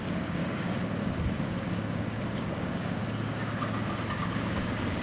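Ride-on miniature railway locomotive running steadily along the track, a steady low hum over the rumble of its wheels on the rails.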